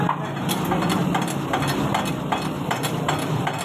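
Metal spatulas striking and scraping a karahi wok as food is stir-fried, a quick, even clanking of about three strokes a second that starts a little under a second in, over a steady low hum.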